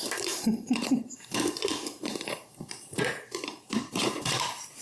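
White plastic lids being screwed onto glass mason jars: a quick series of clicks and scratchy scrapes as the plastic threads turn on the glass.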